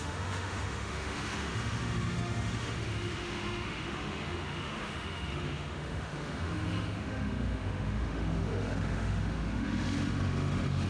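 Steady low rumble of background noise, growing a little louder in the second half.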